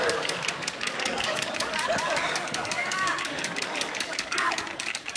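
A hand-shaken rechargeable flashlight being shaken hard: a fast, regular clacking as its insides knock back and forth, with faint voices underneath.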